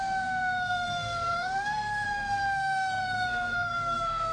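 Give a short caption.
Fire engine siren winding up and down: each time the pitch climbs quickly.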